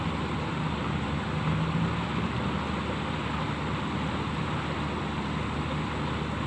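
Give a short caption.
Steady rushing noise with a faint low hum underneath.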